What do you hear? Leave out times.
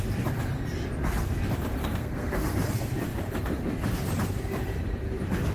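Double-stack intermodal train's container-laden well cars rolling past at close range.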